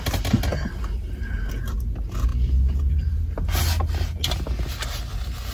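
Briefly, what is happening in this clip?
A person chewing a mouthful of breakfast sandwich close to the microphone, with scattered soft mouth clicks, over a steady low rumble.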